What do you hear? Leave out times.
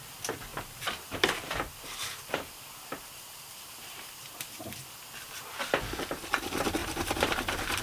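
Small clicks and crackles of garlic skin being peeled off a clove by hand.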